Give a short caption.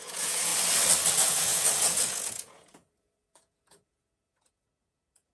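Carriage of a Brother KH-970 knitting machine pushed across the needle bed to knit one row of a motif.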